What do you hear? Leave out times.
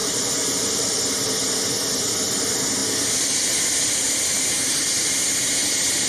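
Steady, even background hiss with no distinct events.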